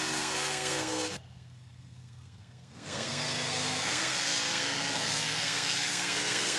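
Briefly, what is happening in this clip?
Off-road race vehicle engines revving hard under acceleration, their pitch climbing and dropping. Four short clips are cut together, each ending abruptly.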